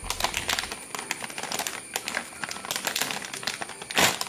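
Anti-static plastic bag crinkling and crackling in the hands as it is worked open, with a louder rustle about four seconds in.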